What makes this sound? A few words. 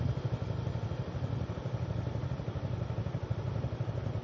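scooter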